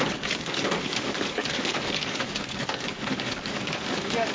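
Heavy storm rain beating on an SUV's windshield and roof, heard from inside the cabin, with many sharp, irregular individual hits.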